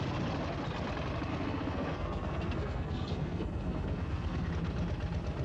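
An engine running steadily at idle, with a fast, even beat.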